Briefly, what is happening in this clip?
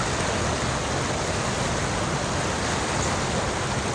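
Shallow creek running over rocks: a steady rush of flowing water.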